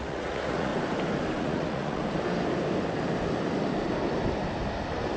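Ocean surf washing over shoreline rocks: a steady rushing of breaking water.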